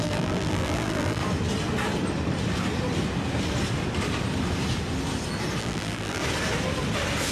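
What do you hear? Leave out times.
Container wagons of a freight train rolling past close by.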